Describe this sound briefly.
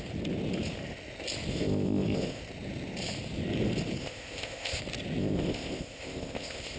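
A skier moving over snow.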